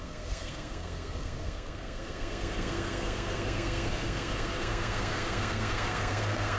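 Motor scooter riding along at steady speed: a low engine hum under the rush of wind and road noise on the helmet camera, growing a little louder in the second half.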